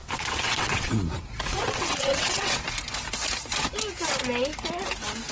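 Plastic food packaging crinkling and rustling as it is handled, in quick irregular crackles.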